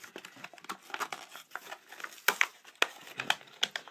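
Plastic blister packaging of a Matchbox die-cast toy crinkling as it is handled and opened, a run of irregular sharp crackles and clicks.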